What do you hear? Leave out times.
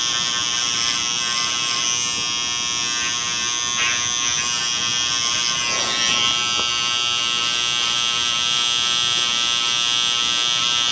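Cordless Wahl hair trimmer running steadily with a high buzzing whine as it cuts short hair close around the ear.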